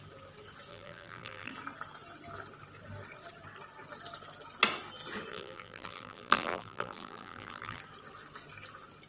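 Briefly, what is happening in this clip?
Leafy greens boiling in water in a pan, with a faint steady bubbling.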